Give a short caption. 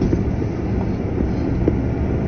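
Vehicle driving along a gravel road.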